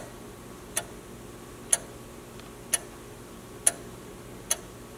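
A clock ticking steadily about once a second, the ticks slightly uneven in spacing and loudness in a tick-tock pattern, over a faint steady hum.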